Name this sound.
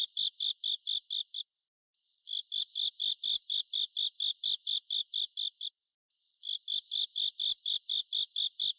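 grasshopper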